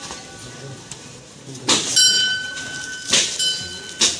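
Small metal bell struck several times, each strike ringing on for a moment.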